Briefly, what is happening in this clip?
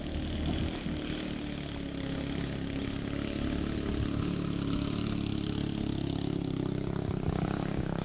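Small motorboat's engine running at speed as it passes along the canal.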